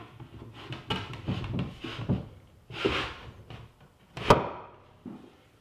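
Solid walnut and zebrawood chair parts being handled and fitted together by hand: wood sliding and rubbing against wood, with several light knocks and one sharp wooden knock about four and a half seconds in.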